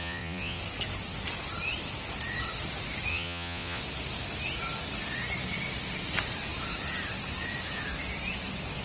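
Birds chirping outdoors: many short, rising calls scattered throughout over a faint steady hiss, with one sharp click about two-thirds of the way through.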